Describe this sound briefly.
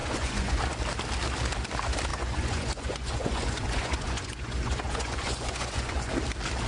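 Many netted fish thrashing and splashing in shallow water crowded inside a seine net, a dense, continuous crackling splash over a steady low rumble.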